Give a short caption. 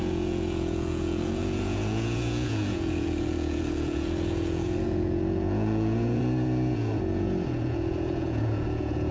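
Off-road vehicle engine running under way, its pitch rising and falling several times as the throttle opens and closes.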